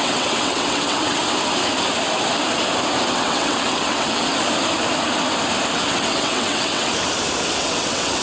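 Steady rushing background noise, even and unbroken, with no distinct calls, steps or knocks standing out.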